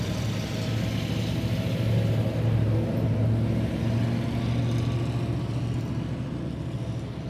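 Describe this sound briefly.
BM-27 Uragan rocket launcher trucks on the eight-wheeled ZIL-135 chassis, each with twin petrol V8 engines, driving past with their engines running.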